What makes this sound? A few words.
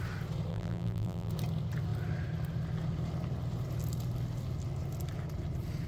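SUV engine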